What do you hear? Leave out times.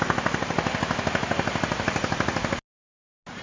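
An engine running with a fast, even knocking over a low hum.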